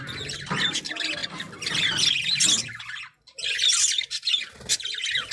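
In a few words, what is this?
budgerigar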